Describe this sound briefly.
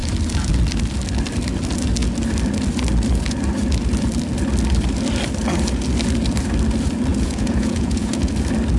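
Bicycle ride: steady low wind rumble on the microphone and tyre noise on asphalt, with many small clicks and rattles scattered throughout.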